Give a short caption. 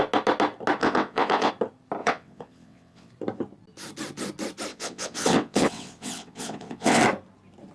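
Wooden stool parts knocking and rubbing together as a glued ear-shaped backrest is worked into its hole in the seat and the stool is handled.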